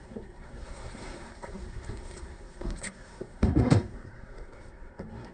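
Water slapping against a small boat's hull, with wind on the microphone and a few faint clicks. About four seconds in there is one brief, louder knock.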